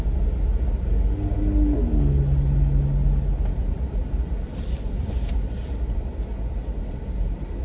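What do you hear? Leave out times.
Car engine and road rumble heard from inside the cabin while driving slowly into a parking spot.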